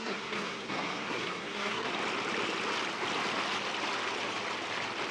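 Steady splashing and rushing of knee-deep floodwater as a makeshift board boat is pushed through it, a little louder from about one and a half seconds in.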